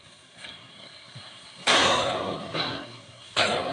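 Two loud bangs from a tipper truck's raised steel dump body and swinging tailgate as the load of soil lets go, about a second and a half apart, each dying away over a second or so as the soil pours out.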